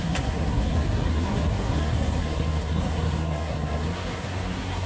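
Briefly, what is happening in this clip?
A road vehicle on the move: its engine runs with a steady low hum over continuous road noise, easing off briefly a few times.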